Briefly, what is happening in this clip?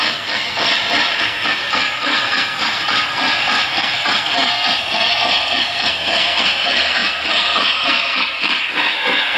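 Lionel Pere Marquette Berkshire O gauge model steam locomotive running, its onboard RailSounds playing a steady, rhythmic steam chuff with hiss in time with the drivers.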